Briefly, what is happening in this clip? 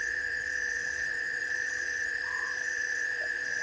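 Night chorus of frogs and insects.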